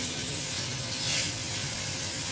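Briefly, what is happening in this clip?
Chicken sizzling in oil and curry paste in a frying pan while being stirred with a wooden spatula.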